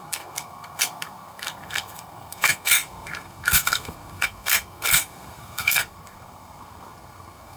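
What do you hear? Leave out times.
Sharp mechanical clicks and snaps from a Sig Sauer P365 CO2 air pistol being handled and worked, its slide and trigger clicking.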